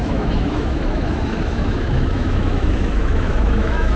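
Busy street ambience: a low rumble of vehicle traffic, swelling toward the end, under indistinct voices of passers-by.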